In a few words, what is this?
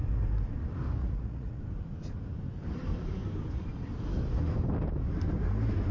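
scooter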